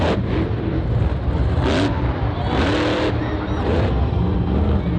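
Monster truck's supercharged V8 engine revving hard in loud bursts over a heavy, continuous rumble.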